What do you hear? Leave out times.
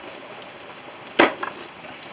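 Motorcycle drum brake shoes and their return springs being fitted together by hand: small metallic clicks and taps.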